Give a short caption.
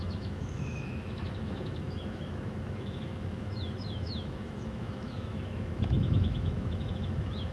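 Small birds chirping and trilling in short repeated phrases over a steady low background rumble.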